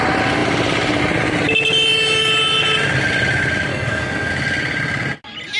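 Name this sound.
traffic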